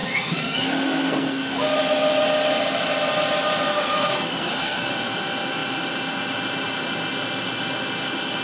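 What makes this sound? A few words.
milling machine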